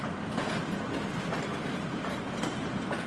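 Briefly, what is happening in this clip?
Union Pacific passenger cars rolling past, their wheels clicking irregularly over rail joints and switch points under a steady rumble.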